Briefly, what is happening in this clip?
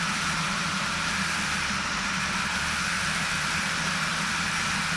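Piper PA-18-150 Super Cub floatplane's four-cylinder Lycoming O-320 engine and propeller running at a steady cruise power in flight, a continuous even drone.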